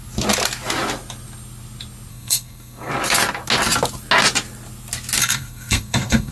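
Handling noise: irregular clicks and rustles of a clamp multimeter and its test leads being picked up and set down on a metal power-supply case, with one sharp click about two seconds in.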